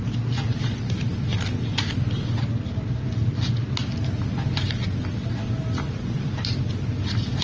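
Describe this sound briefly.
Scissors snipping into a cut-out cup of paper-pulp egg tray, making a string of irregular small crisp snips as slits are cut for petals. A steady low hum runs underneath.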